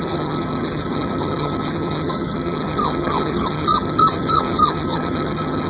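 A puppy whimpering: a run of short, high whines, each falling in pitch, coming about three a second and loudest around two-thirds of the way through.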